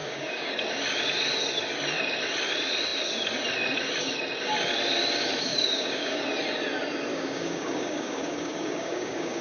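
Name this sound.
electric motor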